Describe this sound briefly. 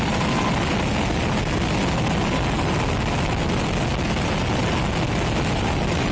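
Dense barrage of fireworks explosions going off so rapidly that they merge into one loud, continuous rumble.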